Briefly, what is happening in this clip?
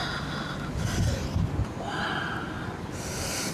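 A person sucking fried snails out of their shells.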